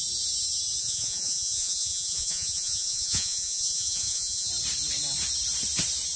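Steady high-pitched chorus of forest insects, with two sharp clicks, about three seconds in and again near the end.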